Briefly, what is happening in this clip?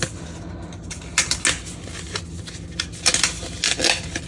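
Hands unfolding a folded paper envelope: paper rustling and crinkling.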